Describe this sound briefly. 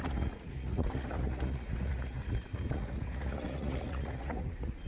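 Mountain bike being ridden along a dirt trail, heard from a bike-mounted action camera: a continuous rumble of tyres and wind noise with frequent short knocks and rattles from the bike.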